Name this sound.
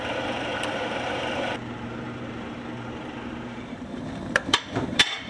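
pellet grill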